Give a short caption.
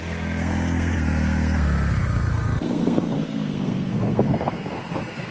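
Motorcycle engine running under way, a steady hum that grows louder.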